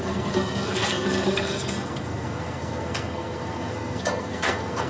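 An engine running steadily, with a few sharp knocks about three to four and a half seconds in.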